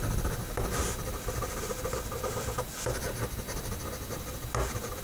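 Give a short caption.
Chalk scratching steadily on a chalkboard as words are written out, with five sharp chalk taps along the way.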